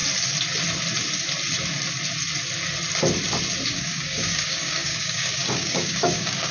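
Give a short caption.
Onion and garlic sizzling in hot cooking oil in a pot, stirred with a spatula that clicks against the pot now and then.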